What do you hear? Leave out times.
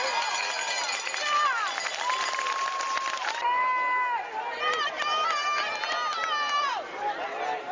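Crowd of spectators yelling and cheering at a football game, with several voices holding long, high-pitched shouts.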